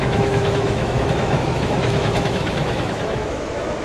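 Small FPV cinewhoop drone's motors and propellers whirring steadily, with a faint hum that shifts slightly in pitch.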